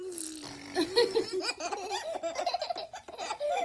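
A baby laughing, many quick laughs in a row, after one long held voice note in the first second.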